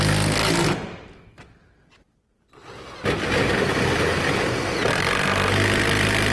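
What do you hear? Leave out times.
Cordless drill running into the wooden workshop wall while a wall-rack bracket is fastened with lag screws, in two long runs.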